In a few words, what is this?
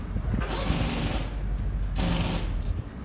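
compressed air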